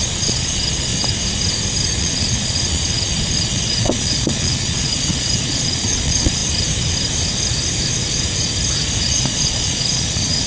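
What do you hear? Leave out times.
Steady night chorus of insects, a high pulsing trill that never lets up. A few short sharp knocks cut through it.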